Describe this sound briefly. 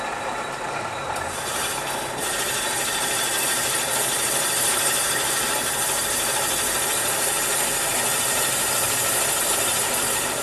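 Metal lathe running, turning a large steel air shaft with a cutting tool: a steady machine hum with the hiss of the cut.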